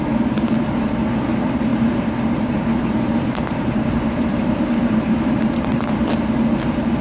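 Steady low background hum with a faint hiss, and a few faint light ticks from fingers handling a metal ring on conductive yarn, about three and a half seconds in and again around five and a half to six and a half seconds in.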